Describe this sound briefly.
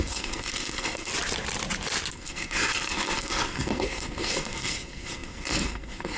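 Black plastic mailer bag and its packing tape being torn open and crinkled by hand: irregular crinkling with several louder rips.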